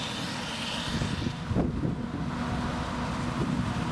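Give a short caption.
A farm tractor's diesel engine and a CLAAS forage harvester running while harvesting maize silage. The machinery gives a steady, loud hum with a clear pitch.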